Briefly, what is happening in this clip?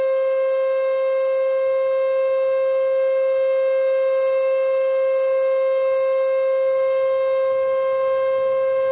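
E.D. Bullard 3H27 "Weltex" outdoor warning siren sounding its full-alert signal: a loud, steady tone that holds one pitch with strong overtones, neither rising nor falling.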